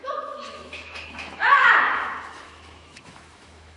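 A high-pitched voice calls out briefly about one and a half seconds in, after a faint voice near the start, over a steady low hum, with a few faint taps in a large echoing hall.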